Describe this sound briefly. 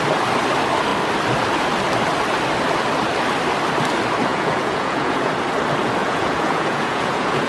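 Steady rushing of a mountain creek, an even hiss-like flow of water.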